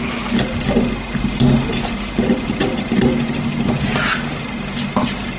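A small steel pick tapping and clicking against a spring and the small steel parts of a Smith & Wesson 22 Victory pistol frame as the spring is pressed down into place. There are a few faint metallic clicks, with the sharpest about a second in.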